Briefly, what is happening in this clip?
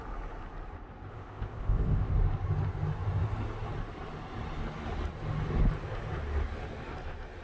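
Car on the move heard from inside the cabin: a low, uneven road and engine rumble.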